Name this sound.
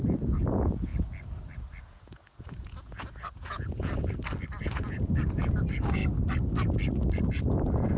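duck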